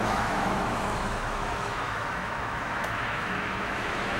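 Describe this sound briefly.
Tractor-trailer diesel engine running steadily, with traffic noise.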